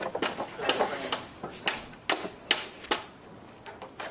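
Hammer blows on plywood concrete formwork, knocking the forms loose from the poured concrete: about eight sharp strikes in quick, uneven succession, a short pause, then one more near the end.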